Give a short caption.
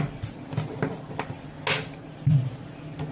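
Hands handling a small plastic water-leak sensor probe and its cable: a scatter of clicks and light taps.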